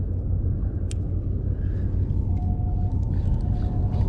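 Steady low rumble of wind buffeting the microphone over open water, with a single sharp click about a second in.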